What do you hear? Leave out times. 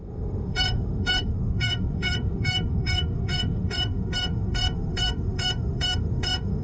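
FPV quadcopter crashing.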